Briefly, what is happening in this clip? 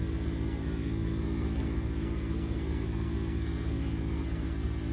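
An engine idling steadily: a low, even hum with several steady tones, unchanging throughout.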